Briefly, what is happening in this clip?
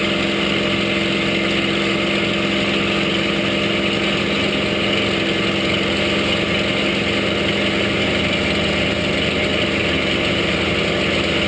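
Rolls-Royce Merlin V12 engine of a two-seat Spitfire heard from inside the cockpit in flight: a steady, very noisy drone that holds an even tone throughout.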